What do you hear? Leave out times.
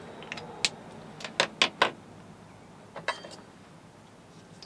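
Plastic art markers being handled on a wooden desk.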